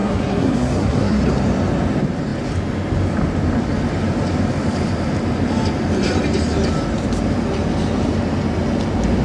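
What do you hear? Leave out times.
Engine drone with tyre and wind noise heard from inside a moving car.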